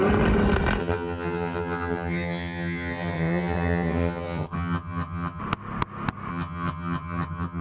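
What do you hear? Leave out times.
Car engine revving and dropping back, heard from the exhaust in several spliced clips, with the pitch climbing and falling.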